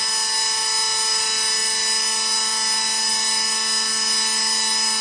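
Hydrostatic transmission test rig running: its hydraulic pump and motor units give a steady whine of several pitches held constant, with no change in speed.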